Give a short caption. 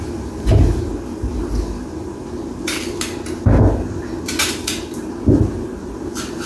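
Kitchen tap running into a stainless steel sink while plantains are washed under it, with knocks of the fruit being handled.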